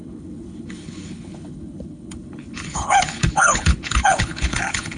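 FurReal Friends JJ My Jumping Pug toy dog playing recorded puppy barks through its speaker: a quick run of short barks starting about three seconds in, mixed with clicks and thumps from its motorised body moving.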